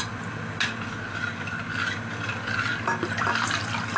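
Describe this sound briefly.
Metal spoon stirring a thin liquid mixture in a large bowl, with frequent irregular clinks and taps of the spoon against the bowl. A steady hum runs underneath.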